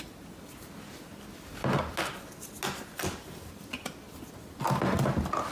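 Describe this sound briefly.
Small plastic clicks and taps of a Play-Doh tub and its lid being handled and set down on a table, scattered through.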